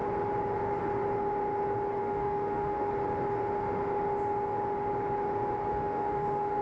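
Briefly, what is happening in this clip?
A machine running steadily: a constant rushing hum with a steady whine that holds one pitch throughout.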